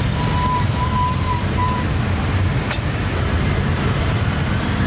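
Steady low rumble of background noise, with a thin tone near 1 kHz sounding on and off during the first two seconds and a faint click about three seconds in.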